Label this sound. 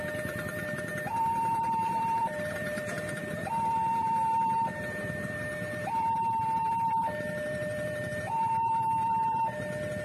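level crossing alarm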